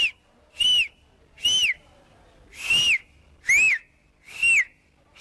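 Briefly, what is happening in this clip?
A boy whistling with his hand at his mouth.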